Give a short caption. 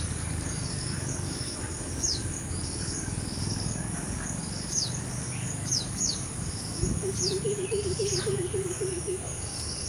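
Insect chorus in tropical scrub: a constant high buzz under a regular high pulsing chirr.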